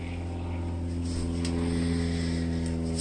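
A steady electrical hum made of a stack of even low tones, with a few faint handling noises over it.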